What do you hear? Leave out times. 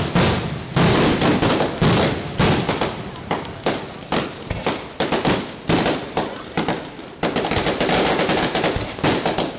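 Fireworks display.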